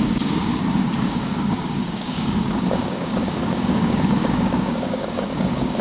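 Cornelian cherries tumbling from a metal bowl into a pot of sugar syrup, with faint ticks and small plops, over a steady low rumble that is the loudest sound.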